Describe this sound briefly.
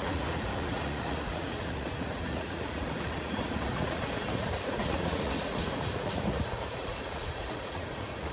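Freight cars of a long manifest train rolling past: a continuous rumble with the clickety-clack of steel wheels over the rails.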